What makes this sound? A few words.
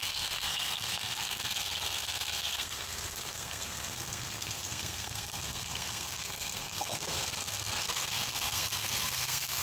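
frying food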